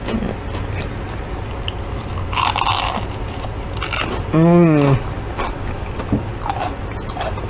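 Close-up crunch of a bite into a crisp breaded zucchini piece about two and a half seconds in, followed by soft chewing with small crunches. A short hummed 'mm' of approval comes about four and a half seconds in.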